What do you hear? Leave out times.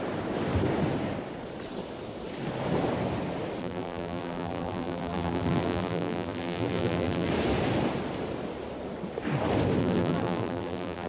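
Small ocean waves breaking and washing onto a sandy beach.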